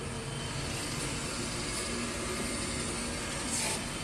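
Surface grinder running steadily while its wheel grinds a steel workpiece, with short hissing bursts as the wheel passes over the metal; the loudest comes near the end.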